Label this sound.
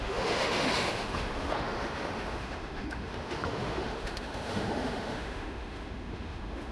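river water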